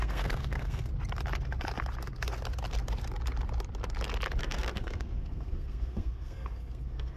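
4x4 on 35-inch tyres driving slowly over a rough dirt trail, heard from inside the cab: a steady low drone of engine and tyres with a busy clatter of rattles and knocks from the bumpy ground.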